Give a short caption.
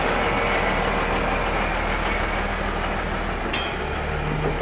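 Diesel rail vehicle passing on the depot tracks.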